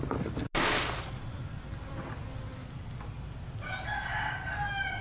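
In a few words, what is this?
rooster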